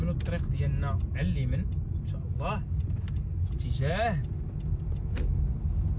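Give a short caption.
Steady low rumble of a car driving along a road, engine and tyre noise.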